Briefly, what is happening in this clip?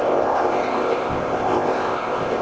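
GO Transit bilevel commuter train passing close by at speed.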